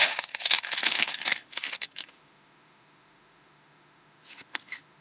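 Trading card pack wrapper being torn open and crinkled for about two seconds. A few light taps follow near the end as the cards are handled.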